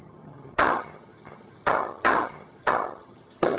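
A slow clap: single hand claps about a second apart, each with a short echo, speeding up near the end into quicker clapping as more hands join in.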